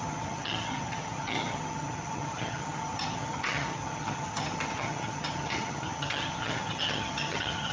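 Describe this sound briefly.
Irregular metallic clicks and clinks of a wrench working the flange nuts as the bolts around a pump's rubber expansion joint are tightened. A steady machine hum with a thin high tone runs underneath.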